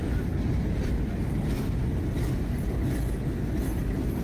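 Freight train boxcars rolling past, a loud steady rumble of steel wheels on rail with occasional clicks from the wheels.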